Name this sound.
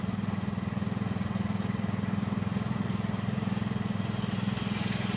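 vehicle engine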